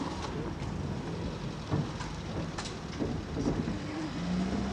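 An engine idling with a low steady hum under a hiss of outdoor noise, with a couple of sharp knocks about one and a half and two and a half seconds in.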